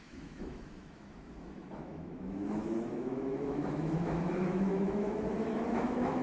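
Metro train pulling away from the platform. About two seconds in, a whine of several tones from its electric traction motors starts and climbs steadily in pitch, growing louder as the train accelerates, over the noise of the rolling wheels.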